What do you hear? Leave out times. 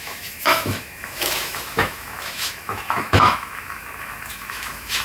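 Wooden spoon stirring in a nonstick pot of sauce, with scraping and a few separate knocks against the pot.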